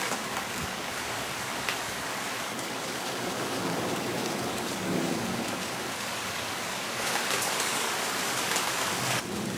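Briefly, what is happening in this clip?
Thunderstorm: steady rain hiss with low rolls of thunder rumbling several times.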